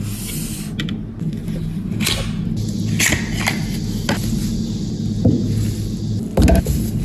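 Sharp clicks and taps of a gold metal lipstick case being handled in gloved hands, about six separate clicks with the loudest a double click about two-thirds of the way through. A low steady hum runs underneath.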